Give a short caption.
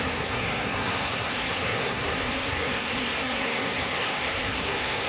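An ATR 72-600's two Pratt & Whitney PW127M turboprop engines and propellers running steadily while it taxis, a continuous drone with a stack of steady propeller tones under it.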